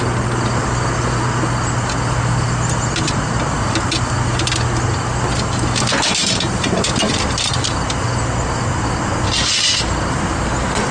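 Hand tools and copper tubing being handled: scattered light clinks and clicks, with two short rustling scrapes about six and ten seconds in. Under them runs a steady low hum that fades about halfway through.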